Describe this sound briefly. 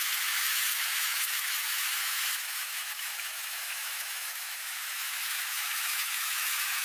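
Rushing river water tumbling over rocky rapids: a steady hiss of white water that shifts slightly in level a few times.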